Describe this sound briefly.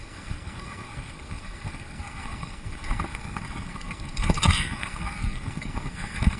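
Mountain bike riding down a dirt singletrack, with tyres rumbling over the ground and the bike rattling and knocking over bumps.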